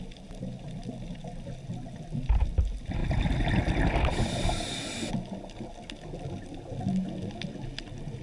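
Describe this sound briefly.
Underwater ambience picked up through a camera housing: a steady low rush of water.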